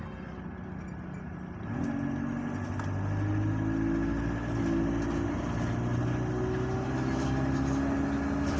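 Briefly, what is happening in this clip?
Bus engine heard on board, pulling hard through its automatic gears.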